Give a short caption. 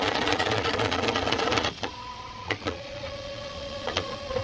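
Leadscrew-driven 3D printer's stepper motors running through a print.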